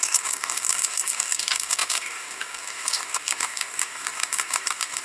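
Staples being pried out of the back of a tractor seat backrest with a hand tool: a run of small, irregular clicks and scrapes, with a short pause about two seconds in.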